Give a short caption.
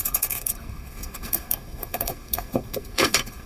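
Small metallic clicks and scrapes of a nut and washer being threaded onto a motor shaft against a flap disc and tightened with a spanner.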